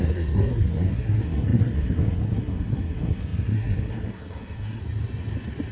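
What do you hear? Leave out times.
Loaded coal hopper cars of a freight train rolling past on the rails, a steady low rumble with the rapid clatter of wheels on the track.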